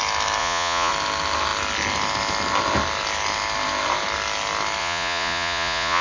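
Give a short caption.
Corded electric dog clippers running with a steady buzz as they are passed slowly through a poodle's curly coat.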